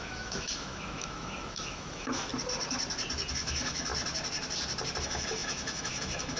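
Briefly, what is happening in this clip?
Charcoal being rubbed onto drawing paper.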